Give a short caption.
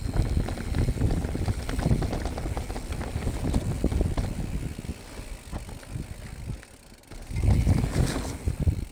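Specialized Status 160 mountain bike riding a leaf-covered dirt trail: wind rumble on the microphone, with the tyres crunching over dry leaves and quick rattles and knocks from the bike over bumps.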